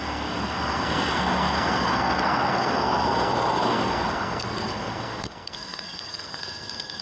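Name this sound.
vehicle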